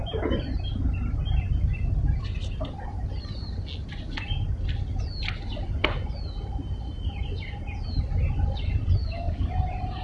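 Birds calling: a short, high falling note repeated about once a second, with other sharp chirps in between, over a steady low rumble.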